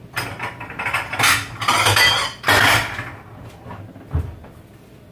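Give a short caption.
Dishes and cutlery clattering as they are handled and set down on a kitchen counter, in several separate bursts: a loud cluster of clinks and knocks.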